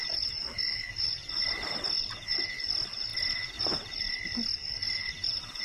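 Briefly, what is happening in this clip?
Insects singing in an overlapping chorus.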